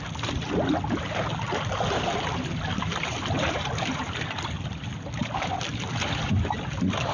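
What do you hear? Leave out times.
Sea water splashing and trickling beside a small bamboo-outrigger fishing boat as a fishing net is hauled in.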